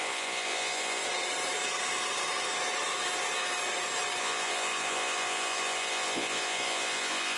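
Loftek cordless handheld car vacuum running steadily at full suction, a motor whine over a rushing hiss, as it sucks spilled milk out of a carpeted car floor mat.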